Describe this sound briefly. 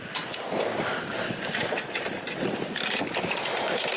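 Wind and sea rushing past a sailboat heeled hard upwind, with wind buffeting the microphone.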